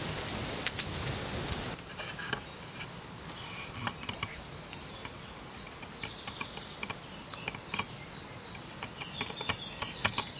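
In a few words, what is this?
campfire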